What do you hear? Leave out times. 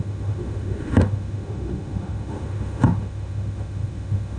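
A small knife slicing down through a block of kinetic sand, each cut ending in a sharp tap of the blade on the board beneath.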